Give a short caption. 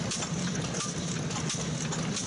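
Karuishiki 4.5 hp stationary kerosene engine running slowly.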